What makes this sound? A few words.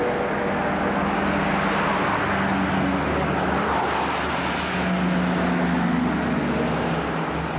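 siren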